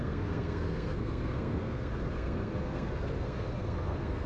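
Bajaj Pulsar 220F motorcycle on the move: its single-cylinder engine running steadily under a constant rush of wind and road noise.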